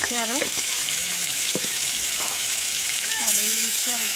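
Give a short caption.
Prawns and spices sizzling in hot oil in an aluminium pot, steadily, while a spatula stirs them through the pan.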